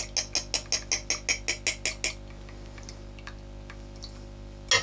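Metal kitchen sieve worked over a stainless steel bowl while the braising vegetables drain into the sauce: quick, even metallic clicks about five a second that stop a little past two seconds in, then one more sharp click near the end.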